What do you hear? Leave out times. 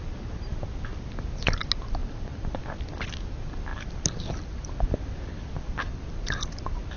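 Close-miked mouth sounds of sucking on a hard-candy lollipop: wet smacking and small clicks of the candy in the mouth.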